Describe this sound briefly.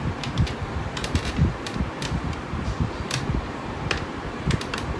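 Irregular small clicks and taps of hard plastic as a Polly Pocket doll's arms and tiny guitar accessory are handled and fitted into place.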